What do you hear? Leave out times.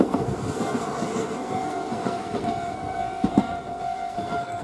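Kintetsu express train passing on the tracks below, its wheels clacking rapidly over rail joints.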